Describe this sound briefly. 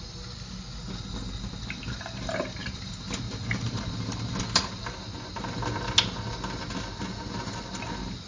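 Kitchen tap running into a plastic bowl of soaked wheat grains over a stainless steel sink, water splashing and trickling as the soaking water is changed.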